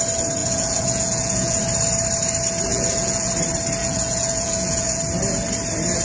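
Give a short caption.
Automatic large-frame furniture sewing machine running non-stop: the sewing head stitching through fabric clamped in a moving frame, a steady mechanical whirr with a constant whine over it.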